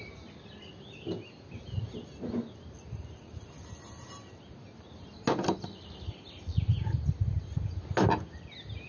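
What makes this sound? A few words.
mortar and pestle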